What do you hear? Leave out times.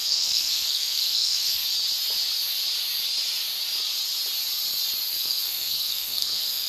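Cicadas singing in a dense, steady chorus: one continuous buzz, with a higher buzz above it that comes and goes.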